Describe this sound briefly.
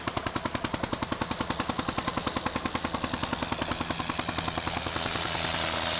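Vintage tractor engine running steadily.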